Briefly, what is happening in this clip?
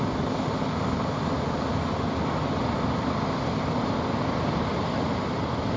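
Steady wash of surf breaking on the beach, with a faint, even low hum of the fishing boats' engines offshore.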